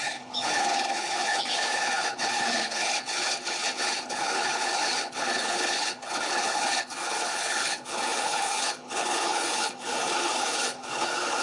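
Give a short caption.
A turning tool cutting into a spinning areca palm root blank on a wood lathe: a continuous rough scraping, with the lathe running underneath.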